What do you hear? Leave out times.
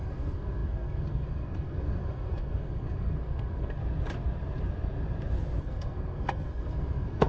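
Steady low rumble of a running car, with a few light clicks scattered through it.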